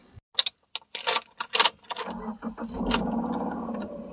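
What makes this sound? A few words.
car engine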